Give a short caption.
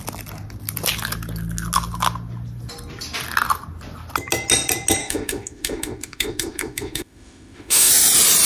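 Kitchen sounds of breakfast prep.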